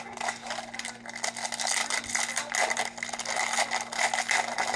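Foil trading-card pack wrapper crinkling and crackling as it is torn and handled, in quick irregular crackles.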